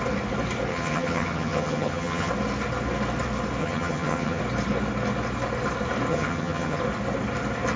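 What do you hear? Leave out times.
Aquarium air stone bubbling steadily, a continuous stream of small bubble pops at the surface, with a low steady hum underneath.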